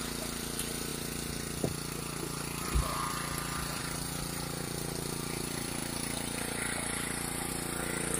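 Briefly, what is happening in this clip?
Steady engine hum at a constant pitch, broken by a few short sharp knocks.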